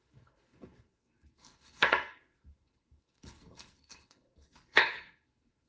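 Kitchen knife slicing an apple on a wooden cutting board: scattered light taps, then two louder chops about three seconds apart.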